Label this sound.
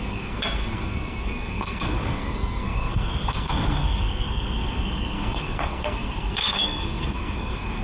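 glass jars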